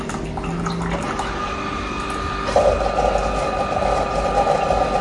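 Single-serve brewer running and dispensing hot water into a mug, with a steady hum; a louder rushing sound joins in a little under three seconds in.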